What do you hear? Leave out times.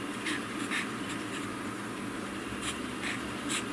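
Platinum maki-e fountain pen nib scratching across paper in a series of short strokes as a kanji character is written, over a steady low hum.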